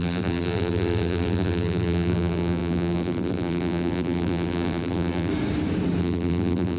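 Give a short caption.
Cummins ISBe 6.7 straight-six diesel of an Agrale MT15 city bus, fitted with a free-flow exhaust, running under way and heard from inside the cabin. The engine note rises and falls a few times as the bus accelerates and eases off.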